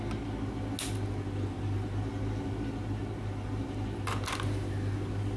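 Scissors snipping and small handling clicks around a circuit board: one click about half a second in, two quick snips a little past the middle, and a brief rustle near the end. Under them runs a low steady hum from a car engine idling next door.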